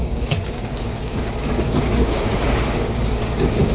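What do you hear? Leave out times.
Heavy truck's diesel engine idling, a steady low rumble heard inside the cab while the air tanks build pressure after starting.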